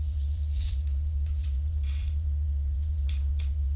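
A steady low hum, with a few faint brief rustles or clicks over it.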